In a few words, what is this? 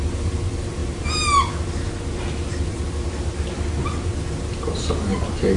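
whiteboard marker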